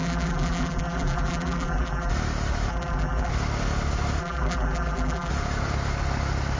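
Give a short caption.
KTM Duke 390's single-cylinder engine under way.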